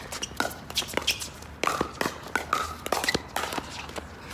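Pickleball rally: paddles striking the plastic ball and the ball bouncing on the hard court, an irregular run of sharp pocks and taps. A short voice comes in near the end.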